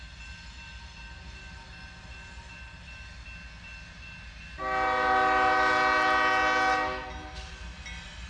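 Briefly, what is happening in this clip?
Freight train rumbling steadily and slowly growing louder.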